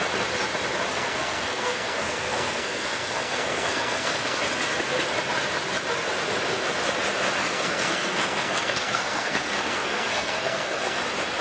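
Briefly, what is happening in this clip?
Loaded covered hopper cars of a grain train rolling past at speed, a steady loud rumble of steel wheels on the rails.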